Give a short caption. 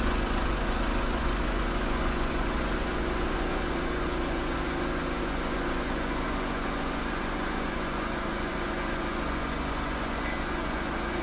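Vauxhall Corsa 1.4 naturally aspirated four-cylinder petrol engine idling steadily through its stock exhaust just after a cold start.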